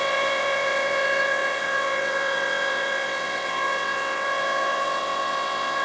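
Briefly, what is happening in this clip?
3D-printed miniature Federal Signal Thunderbolt civil defense siren running its 5-port single-tone chopper.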